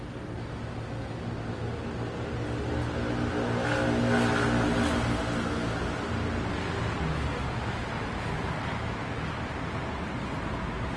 Ramat Gan, Israel - Main street 7pm
23 March, 19:00